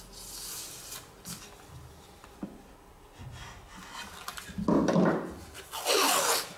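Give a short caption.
Hands rubbing and smoothing masking tape down onto a plywood part.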